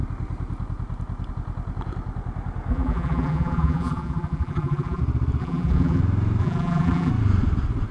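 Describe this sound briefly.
Honda SCL500's parallel-twin engine idling with an even beat.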